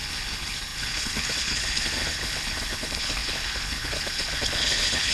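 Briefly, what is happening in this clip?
Sea water washing and fizzing against shoreline rocks, heard muffled with a steady hiss, as through an action camera's waterproof housing.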